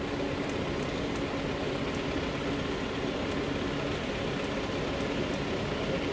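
An ambulance engine idling, a steady low hum that does not change, under a constant rushing background noise.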